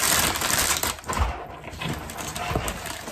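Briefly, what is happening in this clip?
Packaging being handled and unwrapped.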